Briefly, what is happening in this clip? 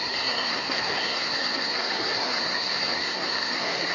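Steady chorus of chirping insects, with a fast, even pulsing high up over two held shrill tones.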